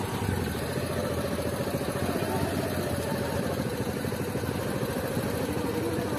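Motorcycle engine running steadily at low revs, close by.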